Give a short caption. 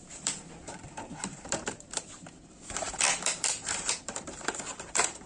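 Clear plastic clamshell mouse packaging being handled and pried open by hand: irregular crackles, clicks and snaps of the thin plastic, in bunches with quieter handling between.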